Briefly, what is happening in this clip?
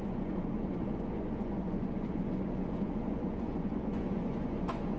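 Steady running hum of a car heard from inside its cabin, with a few light clicks.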